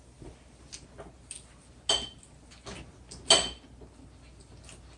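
Tableware clinking and knocking on a plate as a sandwich is put together: soft scattered ticks, with two sharper knocks about one and a half and three seconds in, the second the loudest.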